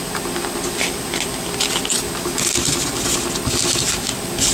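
Yu-Gi-Oh trading cards being handled and set down on a playmat: a quiet scatter of light clicks and rustles of card stock, busiest around the middle.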